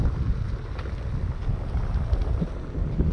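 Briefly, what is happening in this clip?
Wind buffeting the microphone of a rider moving on a Onewheel, a loud low rumble that swells and eases.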